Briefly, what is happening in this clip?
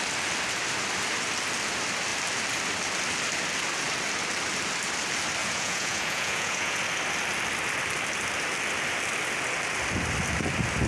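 Heavy tropical downpour hissing steadily.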